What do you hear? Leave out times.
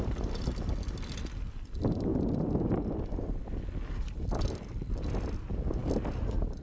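Dartmoor Primal 29er hardtail mountain bike riding fast down a dry dirt trail: steady tyre rumble over the ground with frequent rattles and knocks from the bike, and wind buffeting the microphone.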